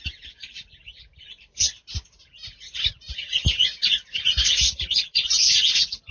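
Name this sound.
parrot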